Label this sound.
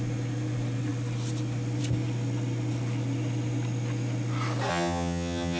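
hum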